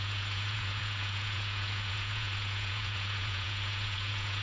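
Flour-coated chicken breast strips deep-frying in a pan of hot oil, a steady, even sizzle with a constant low hum underneath. It cuts off abruptly near the end.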